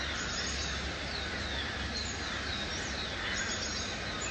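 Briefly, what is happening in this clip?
Small birds chirping and twittering in many short, quick calls, some sliding in pitch, over a steady low rumble.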